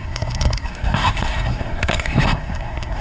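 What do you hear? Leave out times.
Norco Sasquatch fat bike riding along a dirt trail: a steady rumble from the tyres.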